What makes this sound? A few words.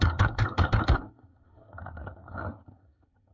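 paintball gun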